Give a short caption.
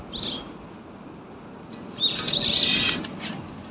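Small birds chirping.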